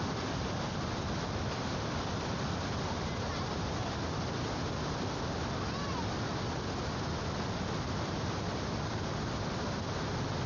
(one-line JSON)
{"title": "Cascade de Coo, Stavelot, Belgique - Between cascades", "date": "2022-04-18 14:00:00", "description": "Tech note : Sony PCM-M10 internal microphones.", "latitude": "50.39", "longitude": "5.88", "altitude": "234", "timezone": "Europe/Brussels"}